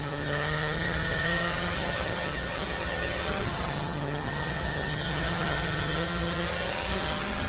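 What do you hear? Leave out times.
Rotax Max 125 cc single-cylinder two-stroke kart engine at racing speed.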